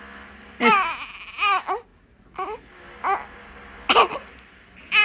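Young infant crying in short, high-pitched wails that rise and fall, about one a second, with a longer, louder cry near the end.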